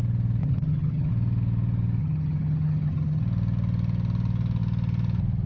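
Motor-driven water pump running steadily, a loud even engine hum with a deep low tone.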